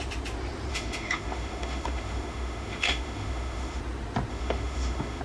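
Light clicks and taps of small objects being handled, with one sharper click about two and a half seconds in, over a low steady hum.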